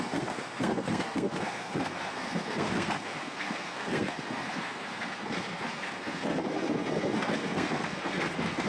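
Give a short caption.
Wind buffeting a phone's microphone aboard a moving boat: a loud, steady rushing noise broken by many sharp crackles and pops.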